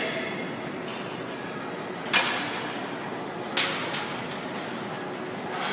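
Cable machine weight-stack plates clanking, three sharp metallic clanks with a short ring as the stack settles between reps, the first the loudest.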